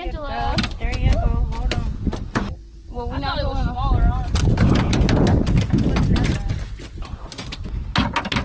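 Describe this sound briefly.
Voices without clear words, with scattered knocks and clatters on a boat deck as a landed redfish is handled on fish grips and laid down.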